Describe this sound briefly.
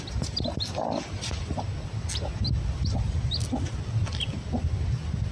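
Newly hatched chick giving scattered short, high cheeps under a broody Aseel hen.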